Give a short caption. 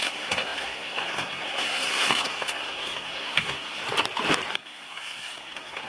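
Wind and water rushing past a sailboat under way at sea.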